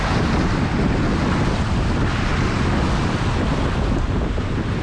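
Wind buffeting the microphone over the steady rush and splash of the bow wave along the hull of a small sailing yacht running fast under gennaker.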